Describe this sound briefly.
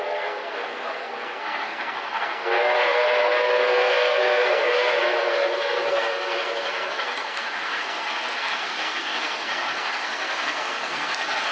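Steam locomotives 3237 and 5917 approaching double-headed.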